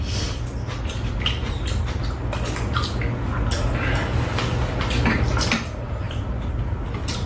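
Close-up eating sounds: wet slurping and chewing of enoki mushroom dishes, with scattered clicks of spoons and chopsticks against bowls, over a steady low hum.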